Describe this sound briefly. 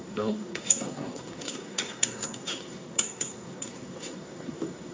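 Small metal hand tools clicking and clinking against a mini lathe's steel motor mount and bolts as the motor is tensioned and tightened by hand: irregular sharp clicks.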